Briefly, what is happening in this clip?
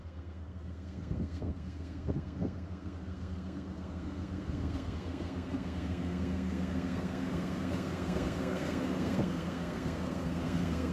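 TasRail TR-class diesel-electric locomotives running past under power at the head of a freight train.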